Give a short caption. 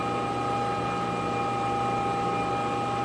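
Steady electrical hum with a few steady, high-pitched tones held throughout.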